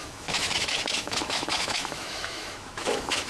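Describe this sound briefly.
Paint being brushed onto a stretched canvas.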